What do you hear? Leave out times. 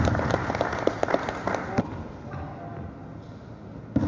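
Tennis ball struck by racquets in a serve-and-volley point on an indoor carpet court.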